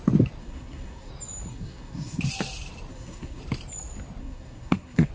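Cuban yoyo handline being cast and handled: a few scattered faint knocks, with a short hiss about halfway through.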